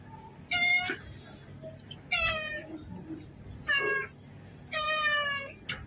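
Domestic cat meowing four times, the meows about a second apart and the last one the longest.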